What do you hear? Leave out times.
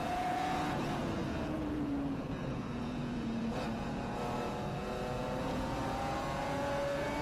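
BMW rally car's engine at full stage pace, heard from inside the cockpit. The revs climb and drop again and again through gear changes and lifts for corners.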